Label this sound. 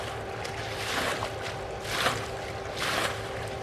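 water splashing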